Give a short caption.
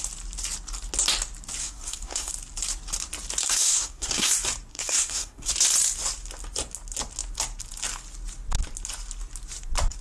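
Slime being squeezed and stretched by hand, making dense crackling and popping.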